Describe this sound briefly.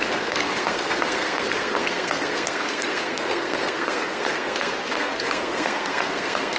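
A large audience in a big hall applauding steadily, with a dense, continuous patter of many hands clapping.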